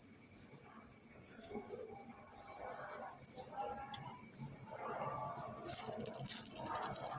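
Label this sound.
cricket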